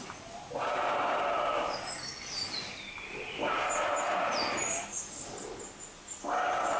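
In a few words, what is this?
breathing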